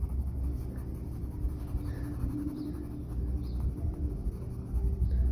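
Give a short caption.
Orange Faber-Castell Ecolápis neon colored pencil scratching on paper, shading in a circle with steady strokes.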